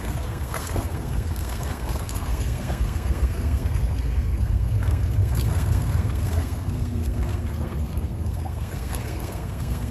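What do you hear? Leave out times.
Small waves lapping at the water's edge.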